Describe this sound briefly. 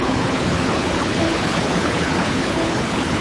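Steady, even hiss-like outdoor noise.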